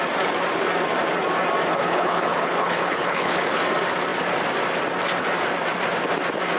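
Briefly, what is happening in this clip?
Steady running noise of a vehicle keeping pace with a harness race on a dirt track, mixed with the trotting horses and their sulkies close by.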